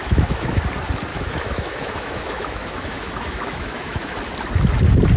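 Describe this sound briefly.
Small rocky creek running and trickling steadily, fed by fresh rain runoff.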